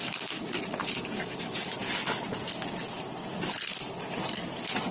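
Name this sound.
bubble wrap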